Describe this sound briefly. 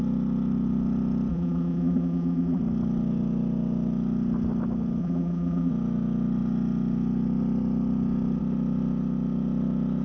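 2010 Polaris Sportsman 850 XP ATV's 850 cc twin-cylinder engine running loud and steady through an exhaust pipe that is coming loose, which makes it sound close to straight-piped.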